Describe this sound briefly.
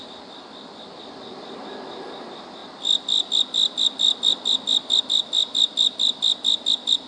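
Insect chirping.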